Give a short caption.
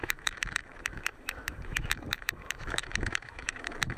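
Mountain bike ridden fast over rough ground.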